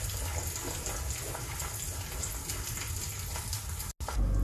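Eggs sizzling faintly in hot oil in a frying pan, with scattered light crackles. The sound cuts out briefly about three and a half seconds in, and a low steady hum follows.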